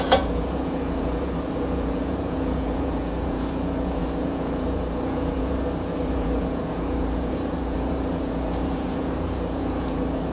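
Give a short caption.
A spoon tapping and clinking against the rim of a cooking pot and a plate in short runs of quick clinks.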